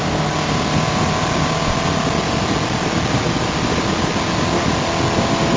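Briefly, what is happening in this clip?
Open-wheel race car's engine heard from the cockpit, running hard at track speed.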